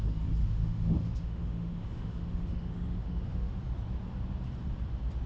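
A motor vehicle's engine running steadily: a low rumble with a steady hum.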